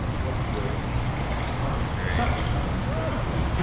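Steady low machine hum under an even hiss of running water, from the seawater circulation feeding the touch tank, with faint voices in the room.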